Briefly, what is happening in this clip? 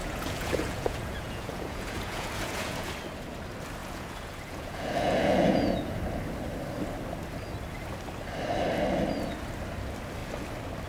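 Humpback whales blowing at the surface.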